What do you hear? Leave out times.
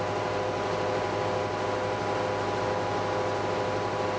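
The tug's Roots-blown EMD 16-567CCL, a sixteen-cylinder two-stroke diesel, running steadily under way: a constant low drone with a held whine above it that does not rise or fall.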